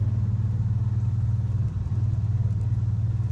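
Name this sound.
vehicle engine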